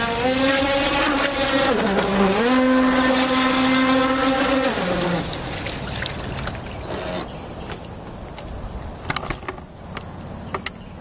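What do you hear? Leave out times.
Brushless electric motor of a radio-controlled speedboat on a 3S LiPo whining at speed, its pitch dipping and rising again and again with the throttle.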